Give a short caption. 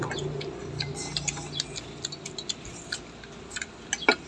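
Irregular light clicks of chopsticks and spoons tapping against stainless steel rice bowls during a meal.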